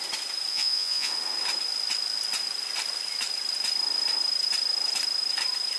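Insects buzzing: a steady, high-pitched insect drone with faint regular ticks about two or three times a second.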